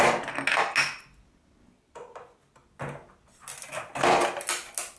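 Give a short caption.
Thin laser-cut wooden pieces handled and knocked together: irregular light clicks and clatters.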